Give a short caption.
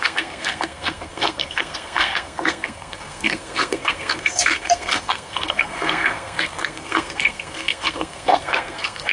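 A person chewing food close to the microphone: a steady, dense stream of wet mouth smacks and clicks.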